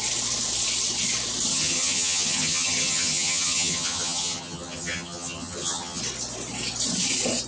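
Kitchen tap running into the sink while hands are washed under it. The water is loudest for about the first half, then runs lower, with a short louder spell near the end.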